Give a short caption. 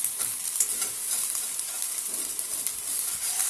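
Fried rice and a raw egg sizzling in a hot nonstick wok, stirred and tossed with a slotted spatula that scrapes and taps against the pan.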